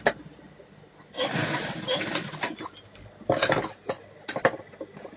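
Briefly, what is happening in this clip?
Fabric being handled and pulled at a sewing machine.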